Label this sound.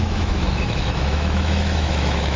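diesel engine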